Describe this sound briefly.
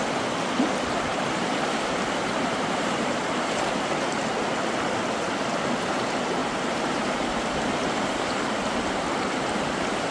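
Shallow, fast-flowing river rushing over rocks in rapids: a steady, unbroken rush of water.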